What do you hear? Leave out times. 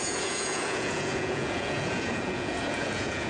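A CP Rail GE AC44CW diesel freight locomotive approaches sounding its K3 air horn.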